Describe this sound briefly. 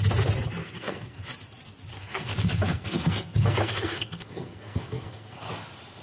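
Cloth rubbing and scrubbing on a circuit board, with handling scuffs and small knocks against the bench.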